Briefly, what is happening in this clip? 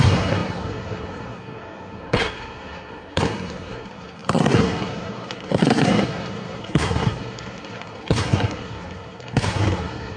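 Aerial firework shells bursting one after another, each a sharp bang that trails off in an echoing rumble.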